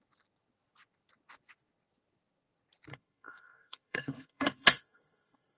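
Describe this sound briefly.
Sharp scissors snipping yarn ends on a knitted piece: scattered small snips and clicks.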